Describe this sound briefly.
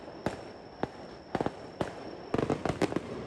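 Fireworks display.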